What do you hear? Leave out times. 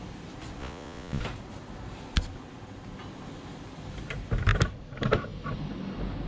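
Scattered knocks and clinks of dishes and utensils being handled at a kitchen counter and sink.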